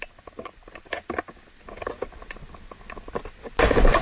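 Hiking boot footsteps crunching and scraping on a loose, stony serpentinite mountain trail. The irregular steps are faint at first and much louder in the last half-second or so.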